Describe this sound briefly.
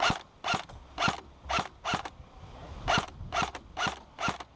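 Airsoft rifle firing single shots, about ten sharp mechanical cracks.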